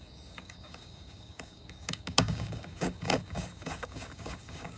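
Gloved hands unscrewing the cap of a plastic fuel jerry can: a run of irregular plastic clicks and knocks that starts about two seconds in.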